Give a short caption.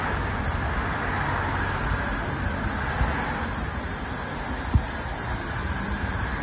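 Floury baker cicada (Aleeta curvicosta) calling.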